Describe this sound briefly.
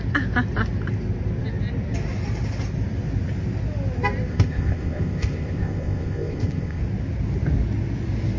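Outdoor ambience of distant people's voices over a steady low rumble.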